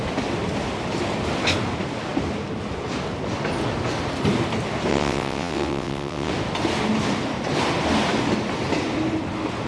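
Autorack freight cars rolling past close by, their steel wheels clattering over the rail joints in a steady rumble, with a sharp clank about one and a half seconds in.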